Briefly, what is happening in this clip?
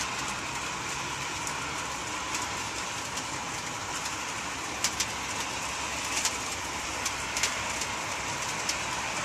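Steady hiss of distant road traffic across a city, with a few sharp clicks late on.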